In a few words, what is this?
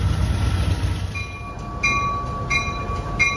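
train bell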